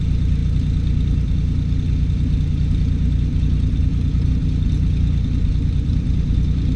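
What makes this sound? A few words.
aircraft engine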